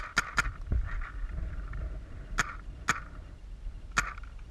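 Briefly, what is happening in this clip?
Paintball markers firing.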